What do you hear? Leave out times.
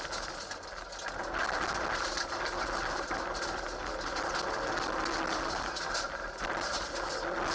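Mitsubishi Lancer Evolution VII Group A rally car's turbocharged four-cylinder engine working hard at speed on a gravel stage, heard from inside the cabin, its pitch rising and falling through gear changes.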